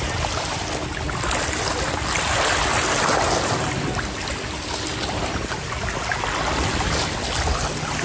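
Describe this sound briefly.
Small sea waves lapping and washing against the rocks at the water's edge, with a low rumble of wind on the microphone.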